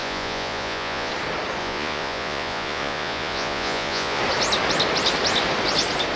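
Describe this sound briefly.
Sea waves washing in.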